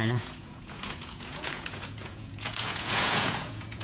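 A plastic cereal bag crinkling as it is handled, in several irregular bursts, the loudest about three seconds in.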